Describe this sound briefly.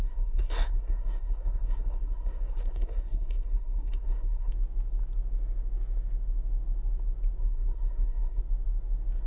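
A person biting and crunching crisp chips and chewing them close to a lapel microphone. The sharp crunches come in dense runs, with a sparser stretch mid-way, over a steady low hum.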